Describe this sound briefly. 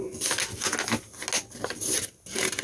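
Origami paper rustling and crinkling in irregular clicks and crackles as a folded sheet is opened out and refolded by hand on a wooden table.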